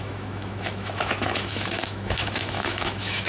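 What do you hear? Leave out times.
Clear plastic shrink-wrap crinkling and crackling as it is peeled off a Blu-ray box by hand, in irregular clusters of crackles with short pauses between. A steady low hum runs underneath.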